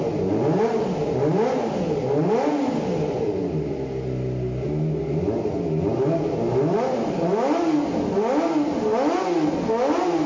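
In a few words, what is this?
motorcycle exhaust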